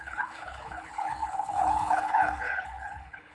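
Car tyres squealing as the car is driven in tight circles (doughnuts), with the engine running underneath; the squeal is loudest about halfway through.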